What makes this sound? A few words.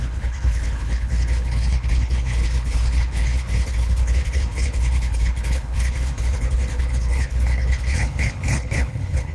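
pickup truck engine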